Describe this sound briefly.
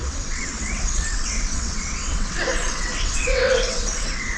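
Several songbirds chirping and singing in woodland, many short calls and trills throughout, over a steady low rumble.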